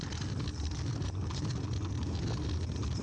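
Kick scooter rolling over rough asphalt: its small hard wheels make a loud, steady rumble.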